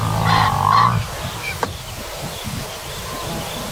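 African buffalo bellowing in distress as lions hang on it and pull it down: one drawn-out call lasting a little over a second, followed by a single sharp click.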